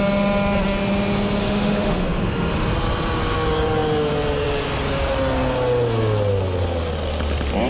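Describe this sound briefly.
Moped engine running at road speed.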